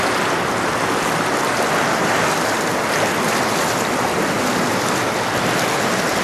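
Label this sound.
wind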